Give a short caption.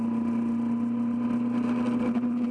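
Kawasaki Z1000R's inline-four engine running at a steady cruising pitch on the move, under a faint hiss of wind and road noise.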